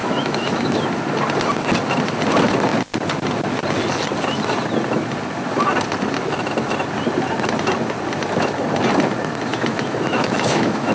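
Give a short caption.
Safari game-drive vehicle driving along a rough dirt track: steady engine and road noise with many crackles and knocks from the bumpy ride.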